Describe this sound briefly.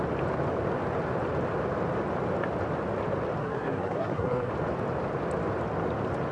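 Steady city street din, an even rush of noise with no distinct events standing out.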